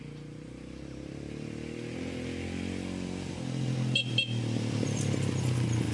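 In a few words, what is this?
motorcycle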